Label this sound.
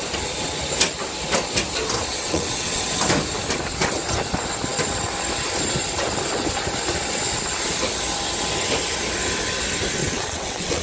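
airport apron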